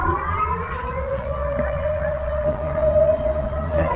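Outdoor civil-defence warning siren wailing during its monthly first-Monday test; its pitch climbs slowly over about three seconds and then holds steady.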